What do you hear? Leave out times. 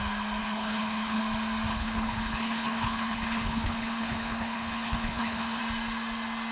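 Electric heat gun with a reflector nozzle attachment running.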